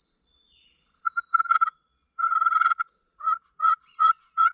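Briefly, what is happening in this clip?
Hunter's turkey call imitating a hen: a few short notes.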